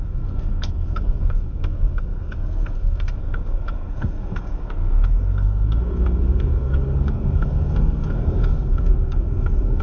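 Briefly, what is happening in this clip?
Car heard from inside the cabin: steady engine and road rumble.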